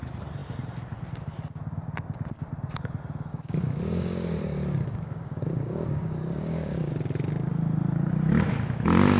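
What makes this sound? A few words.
dirt bike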